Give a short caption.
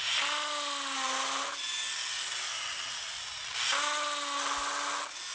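Electric drill in a drill stand boring into a concrete floor with a masonry bit, running continuously.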